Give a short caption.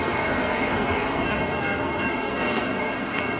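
Rumble of a freight train running past a grade crossing, heard as a steady noise without clear wheel clicks, with faint steady high tones held through most of it.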